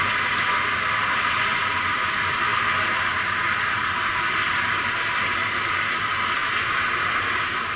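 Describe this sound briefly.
Antonov An-124-100 turbine noise on the ramp.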